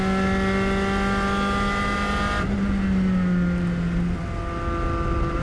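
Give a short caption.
Spec Racer Ford race car's engine at racing speed.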